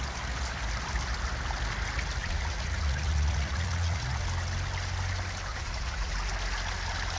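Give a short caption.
Water running and splashing over the stones of a garden rockery fountain and its stream channel: a steady rush, with a low rumble underneath that comes and goes.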